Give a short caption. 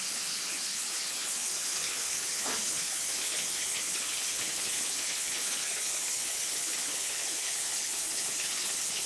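Plasma cutter torch on a CNC plasma table cutting metal plate, making a loud, steady hiss from the arc and its air jet.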